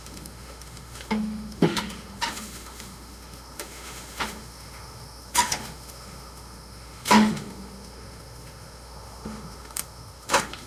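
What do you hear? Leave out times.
Oak logs being set into the steel firebox of a homemade grill built from an air compressor tank.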